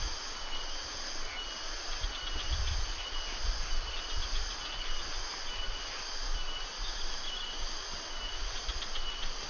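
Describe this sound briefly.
A steady chorus of insects trilling and buzzing in several high, even bands, pulsing regularly, over a broad hiss and uneven low rumbling on the microphone.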